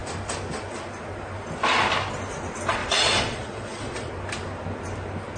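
Deep-frying kitchen sounds at a kadhai of shankarpali: a faint steady hiss with small clicks, and two short noisy clattering bursts about a second apart. The second burst is the louder and sharper.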